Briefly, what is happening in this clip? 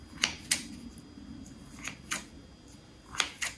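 Kitchen scissors snipping through soft raw dough: several soft, short snips, mostly in quick pairs.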